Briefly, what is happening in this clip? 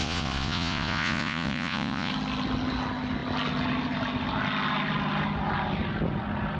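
Hispano Buchón (Spanish-built Bf 109) piston fighter's Merlin V12 engine and propeller on a low pass.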